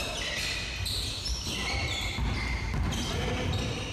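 Basketball game sounds: a ball bouncing on a gym floor, with a few low thumps, and sneakers giving short high squeaks on the court.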